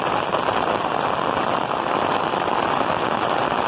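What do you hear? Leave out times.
Heavy rain pouring down on clay-tiled roofs, a dense, steady hiss.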